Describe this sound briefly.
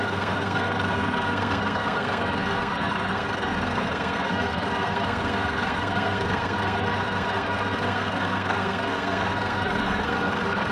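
Metal lathe running steadily under power, its geared headstock giving an even whine of several steady tones over a mechanical rumble, during centre drilling of an aluminium insert.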